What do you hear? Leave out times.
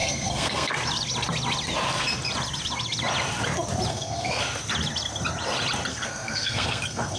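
Young purple swamphens calling: many short, high chirps and clucks, with a few sharp knocks in between.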